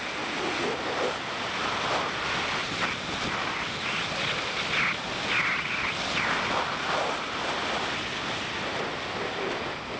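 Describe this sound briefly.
Wind rushing over the microphone of a riding motorcycle, with the BMW G650GS's single-cylinder engine running underneath, its note shifting a little as the bike goes along.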